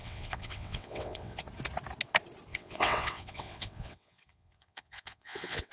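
Irregular clicks and light knocks of hands and a tool handling plastic and metal parts on a car engine's valve cover, as a wiring harness is fitted back into place. The clatter stops about two-thirds of the way through, leaving only a few faint clicks.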